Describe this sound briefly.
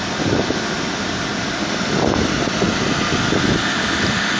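Long Island Rail Road M7 electric multiple-unit train beside the platform, giving a steady whir and hum of its motors and blowers.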